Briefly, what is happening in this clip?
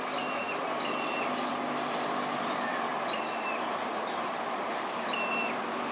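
Steady rushing background noise of the city riverside.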